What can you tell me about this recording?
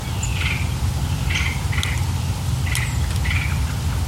Soundscapes > Nature
Icicle Drips and Morning Birds
A recording of icicles dripping onto leaves, with a background of morning birds. Captured in a city park in Nashville TN. Equipment- Pair omni Clippy EM272 mics. Zoom F3 field recorder.
field-recording, ambient, background-sound